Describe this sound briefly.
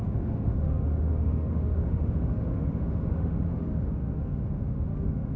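City bus engine running with road and tyre noise, heard from inside the passenger cabin. The engine note rises and falls gently as the bus slows and pulls away.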